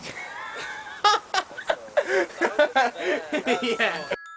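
Young people laughing and shouting in loud bursts. The sound cuts off suddenly near the end, and a few soft chime notes come in.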